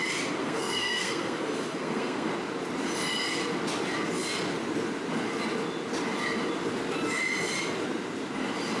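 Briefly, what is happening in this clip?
Pullman-Standard R46 subway train pulling into the station.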